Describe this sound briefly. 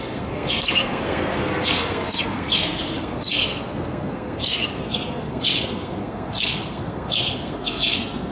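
A bird chirping over and over.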